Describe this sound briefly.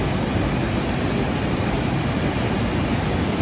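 Steady rushing and splashing of a waterfall cascading down a rocky gorge into a pool, an even roar of falling water that holds at one level throughout.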